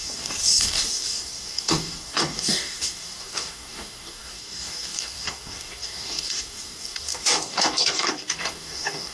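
Scattered light clicks and rustles from handling a paper-wrapped bar of soap, with a quick flurry of clicks about seven and a half seconds in.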